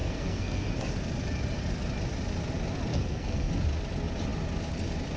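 Steady low rumble of a passenger ferry's engines as it manoeuvres to berth.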